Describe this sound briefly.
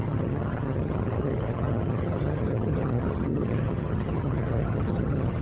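Steady low hum with a noisy hiss over it, unchanging throughout.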